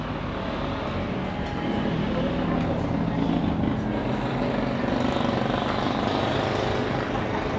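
A steady, loud engine drone with a low hum that rises and falls slightly.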